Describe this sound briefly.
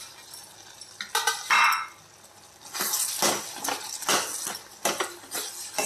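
Steel ladle stirring a thick mixture of turkey berries, tomato and shallots in a stainless-steel pot.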